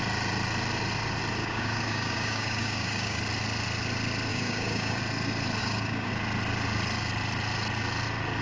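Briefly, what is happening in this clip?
Carlton SP4012 stump grinder running steadily under power, its cutter wheel grinding into a stump, the engine note holding even with a changing grinding hiss over it.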